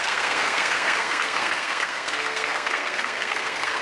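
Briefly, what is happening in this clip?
Theatre audience applauding.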